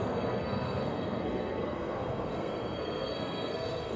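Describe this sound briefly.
Airbus A320-232's IAE V2500 turbofan engines running at low taxi thrust.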